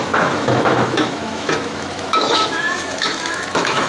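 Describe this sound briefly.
Food sizzling in a hot wok while a metal spatula scrapes and clanks against it in quick, irregular strokes: stir-frying.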